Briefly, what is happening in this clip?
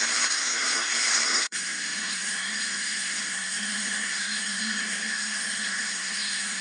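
Hand-held rotary tool grinding inside the metal outlet of a Sea-Doo supercharger housing, its motor running with a steady whine.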